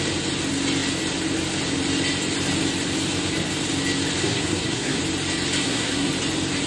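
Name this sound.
plastic grinder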